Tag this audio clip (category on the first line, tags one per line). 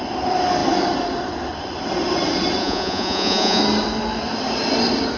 Sound effects > Vehicles
motor
tram